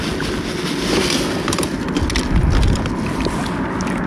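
Fishing tackle being handled by hand: scattered light clicks and taps, over a low rumble of wind on the microphone that swells about halfway through.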